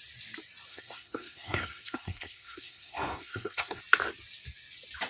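Eating sounds: a spoon clicking and scraping against a bowl as rice and vegetables are scooped up, with chewing and small mouth noises between a handful of short, scattered clicks.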